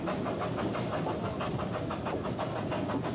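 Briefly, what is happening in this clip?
Ravenglass and Eskdale Railway's 15-inch-gauge steam train running, heard from one of its open carriages.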